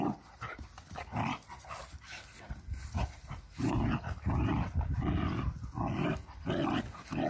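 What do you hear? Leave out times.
An Alabai (Central Asian Shepherd Dog) adult and puppy growling at each other in rough play.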